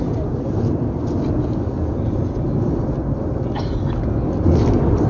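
Erupting La Palma volcano: a steady low rumble from the lava-fountaining vent, with a few faint sharp cracks. It grows louder about four and a half seconds in.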